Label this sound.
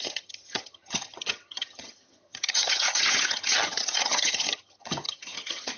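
card pack wrapper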